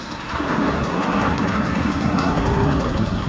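Airport apron noise: a steady mechanical roar from aircraft and ground service vehicles, growing louder about half a second in.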